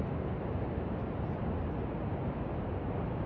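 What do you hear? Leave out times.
Steady, deep rushing noise of the Horseshoe Falls at Niagara, with no let-up.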